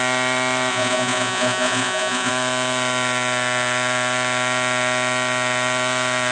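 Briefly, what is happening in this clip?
Super Tigre G20 model-aircraft diesel engine running steadily at high speed, turning a 9x8 propeller at about 11,000 rpm, with a constant buzzing drone; the restored engine is running after its broken crankshaft was repaired.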